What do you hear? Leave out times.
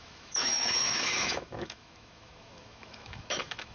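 Cordless power driver with a socket running on the splash-shield bolts under a truck.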